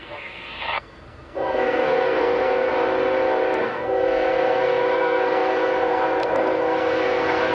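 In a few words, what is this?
train horn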